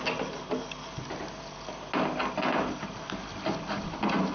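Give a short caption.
A screwdriver tip clicking and scraping against the sheet-metal back panel and plastic of an LED backlight strip as the strip is pried loose: a string of irregular short clicks and scrapes.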